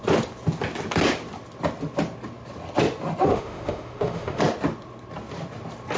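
Packaging being handled and opened by hand: a series of separate short rustles and scrapes, the loudest about a second in.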